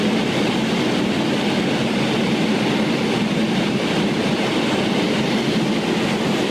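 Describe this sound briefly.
Steady, loud in-flight cabin noise of a C-130 Hercules, its Allison T56 turboprop engines running with a strong low propeller hum.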